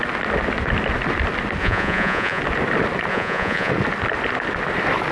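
Footsteps crunching and rustling through dry forest leaf litter: a steady crackling hiss with many small sharp crackles.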